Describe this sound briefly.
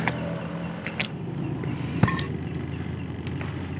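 Night-time outdoor ambience.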